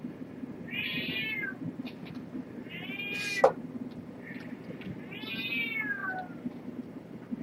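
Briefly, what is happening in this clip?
A four-to-five-week-old kitten meowing repeatedly.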